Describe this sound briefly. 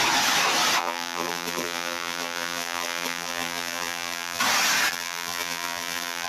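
Pressure washer jet spraying steadily through the core of a truck radiator, a continuous loud hiss of water blasting out the rust.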